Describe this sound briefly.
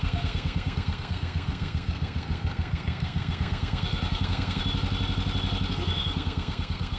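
The single-cylinder engine of an old Royal Enfield Bullet fires up suddenly and settles into an idle, a steady, even beat of exhaust pulses. It is the freshly rebuilt and newly oiled engine running after its restoration.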